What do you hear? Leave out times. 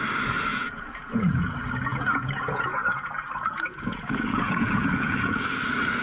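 Scuba diver breathing through a regulator underwater: a hiss on each inhale and a rush of bubbling on each exhale, about four breaths in a slow, even rhythm.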